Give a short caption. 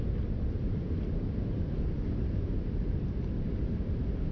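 Steady, loud rumbling rush of falling water pouring into the river below a dam, heaviest in the low end and unchanging throughout.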